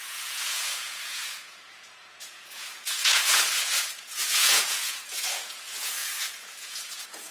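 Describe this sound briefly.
Packing of a large cardboard box being torn off and the box opened: bursts of plastic wrap and tape tearing and crinkling and of cardboard rubbing.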